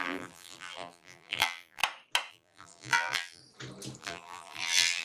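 Metal ladle stirring chicken curry in a kadhai: the thin gravy sloshes and bubbles, with about four sharp clinks of the ladle against the pan in the middle and a louder swish near the end.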